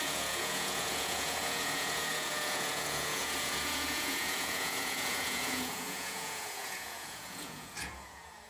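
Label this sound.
electric drill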